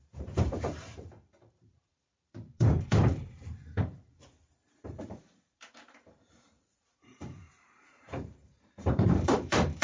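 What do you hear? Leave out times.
Hammer driving a nail into a wooden dory's rail. Light scattered knocks of tools and wood come first.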